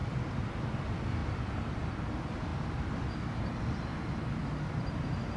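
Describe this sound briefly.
Airbus A319 jet airliner on final approach.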